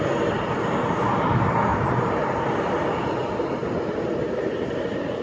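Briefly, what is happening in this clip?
Jet airliner's engines running while it moves along the runway on the ground.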